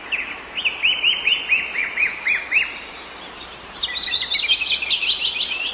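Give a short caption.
A chorus of songbirds chirping and calling together: a dense stream of quick, high, downward-sweeping notes over a soft background hiss.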